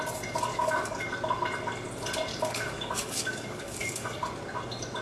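Dal-and-masala sambar gravy bubbling in a stainless steel pan: a faint, irregular run of small pops and blips, with a few light clicks as a knife scrapes chopped onion and chili into the pan.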